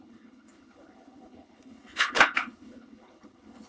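A brief clatter of hard objects clinking together, several quick strokes about two seconds in, over a quiet background.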